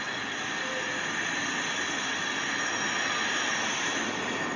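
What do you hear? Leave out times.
Class 56 diesel locomotive, with its Ruston-Paxman V16 engine, approaching with a train of tank wagons, its wheels squealing on curved track.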